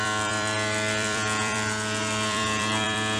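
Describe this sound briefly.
Electric surface planer (jointer) running with a steady hum while its cutter block planes a hardwood board fed across the bed.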